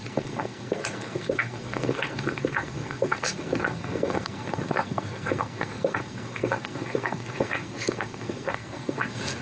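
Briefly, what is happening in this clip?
Newborn Bull Pei puppies suckling at their mother's teats.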